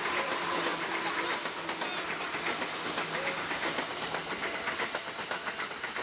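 KRL Jabodetabek electric commuter train passing close by, its wheels clicking rapidly over the rail joints. The sound fades as the last cars go by and cuts off suddenly at the end.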